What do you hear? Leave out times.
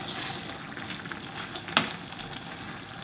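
Spicy pork and kimchi bubbling and sizzling in a shallow pan as a wooden spoon stirs through it.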